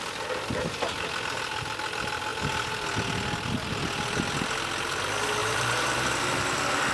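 Diesel engine of a forest-service fire tanker truck running steadily as it drives off across rough ground, with a deeper steady hum setting in about five seconds in.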